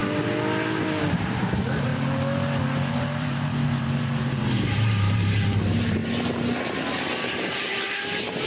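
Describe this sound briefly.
Toyota GR Supra drift car's engine revving up and down again and again through a long drift, with tyres squealing and hissing as they spin.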